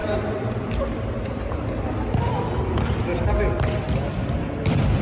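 Futsal being played in a sports hall: thuds of the ball being kicked and bouncing on the court, more often and louder in the last few seconds, over voices from players and spectators.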